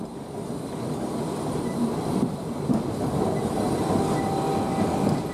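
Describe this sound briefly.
A 1904 electric tramcar, heard from on board, running along its track.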